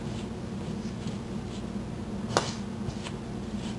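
Fingers mixing and rubbing flour with yogurt in a stainless steel bowl: soft scratchy rustling with light clicks, and one sharper tap against the bowl about two and a half seconds in.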